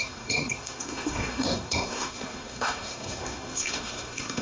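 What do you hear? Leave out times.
Metal fork clinking and scraping against a glass bowl while grated carrot salad is scooped and stirred. The sharp, ringing clinks come in clusters.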